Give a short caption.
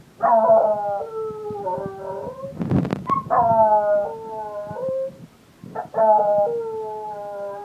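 West Highland white terrier howling: a run of about six drawn-out howls, each sagging slightly in pitch, with short pauses between.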